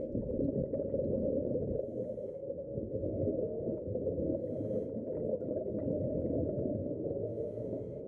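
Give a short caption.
Muffled underwater rumble heard through a camera's waterproof housing.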